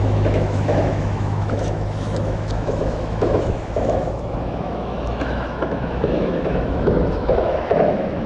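Wind buffeting the microphone over a steady low engine hum that fades out about three seconds in.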